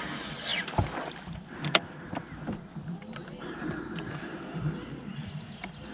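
Fishing reel during a cast: the spool whines as it pays out line, falling steadily in pitch over about a second and a half as it slows. A sharp click follows, then faint scattered ticking from the reel.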